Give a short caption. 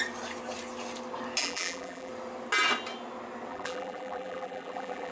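A spoon clinking and scraping against a stainless steel saucepan of rice pilaf.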